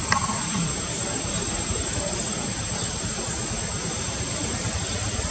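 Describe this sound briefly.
Steady background hiss.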